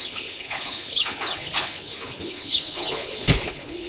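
Small birds chirping in the background, short high falling notes, over the rustle of a cloth bag being handled, with a single sharp knock about three and a half seconds in.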